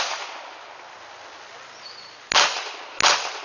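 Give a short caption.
Semi-automatic pistol fired repeatedly, in quick strings of shots with brief pauses between strings.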